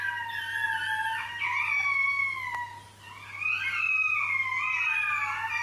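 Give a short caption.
Shetland Sheepdog (sheltie) puppies, 13 weeks old, howling together: several high, wavering howls overlapping and gliding up and down.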